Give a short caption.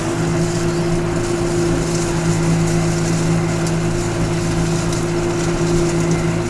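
Kubota tractor engine running at a steady speed, heard from inside the cab.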